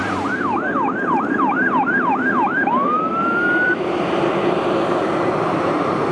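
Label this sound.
fire truck siren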